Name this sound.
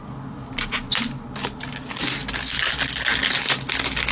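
card pack wrapper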